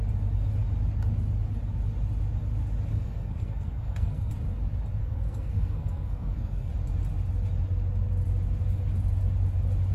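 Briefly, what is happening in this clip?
A moving bus's engine and road noise heard from inside: a steady low rumble.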